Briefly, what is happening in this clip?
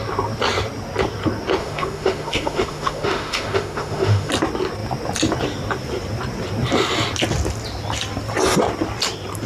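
Close-up chewing and biting as a man eats rice and mutton curry by hand: a run of short, irregular wet mouth clicks, with crunchy bites of raw cucumber slice.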